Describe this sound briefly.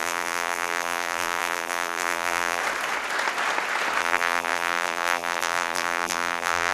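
Audience applauding steadily: a full room of hands clapping at an even level.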